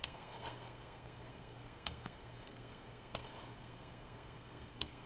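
Computer mouse clicking: four sharp single clicks about a second and a half apart, with a couple of fainter ticks, while mesh vertices are selected. Underneath is a faint steady hum.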